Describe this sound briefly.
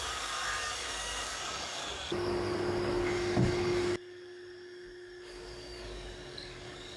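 Cordless drill boring pocket holes into plywood through a pocket-hole jig.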